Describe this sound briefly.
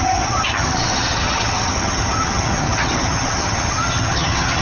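Insects, crickets by the sound of it, keeping up a steady high-pitched chirring drone, with a few scattered sharp little clicks over it.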